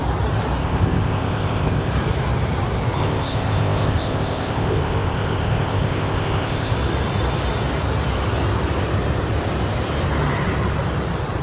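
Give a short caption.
Steady city street traffic: motorbikes and cars running and passing close by, over a constant low rumble.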